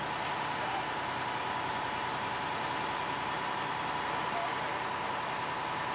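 Fire apparatus engines running steadily, a continuous heavy engine drone with a steady high whine over it.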